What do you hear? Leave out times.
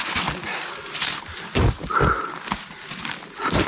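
Footsteps of a hiker in crampons on snowy rock: irregular sharp clicks and scrapes of the metal spikes against stone and snow.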